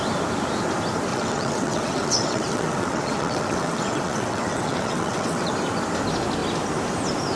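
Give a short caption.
Steady rush of flowing river water with scattered bird chirps.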